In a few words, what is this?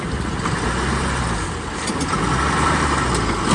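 truck engine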